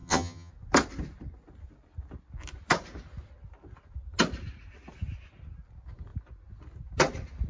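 Plastic clips of an aftermarket bonnet scoop snapping into a Mini Cooper S bonnet as the scoop is pressed down by hand: about five sharp clicks a second or more apart, showing the clips seating.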